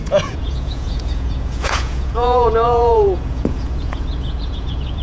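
A single sharp click of a golf ball being struck on the green, followed by a man's drawn-out 'ooh' that falls in pitch at its end.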